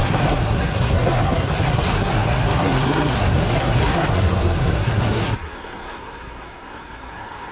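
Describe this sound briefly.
Boat engine idling steadily with a low hum, over water sloshing against the hull.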